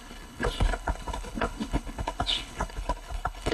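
Computer keyboard being typed on: a quick, irregular run of faint keystrokes starting about half a second in, with one louder key strike near the end.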